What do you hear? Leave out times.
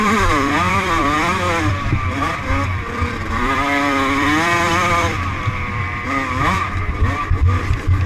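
Off-road dirt bike engine heard from an onboard camera, revving up and down continually as the rider works the throttle over rough ground and up a rocky hill climb.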